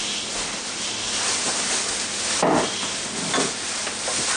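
Two dull thumps about a second apart over a steady hiss, the first one louder.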